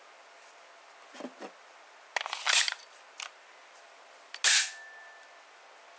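SIG Sauer P320-M17 9mm pistol being handled with its slide locked back: two soft knocks, then a cluster of metallic clicks about two seconds in. A little under four and a half seconds in comes a single loud metallic snap as the slide is released and runs forward into battery, leaving a short metallic ring.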